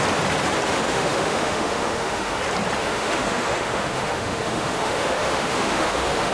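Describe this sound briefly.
Ocean surf breaking and washing up a sandy beach.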